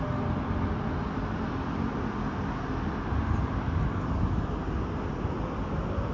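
Steady low rumble of distant city traffic, a noise with no distinct tones.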